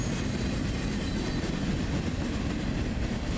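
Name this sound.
freight train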